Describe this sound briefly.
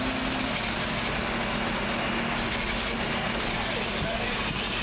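Refuse truck running steadily while its Terberg hydraulic bin lift raises a four-wheeled commercial bin and tips it into the rear hopper.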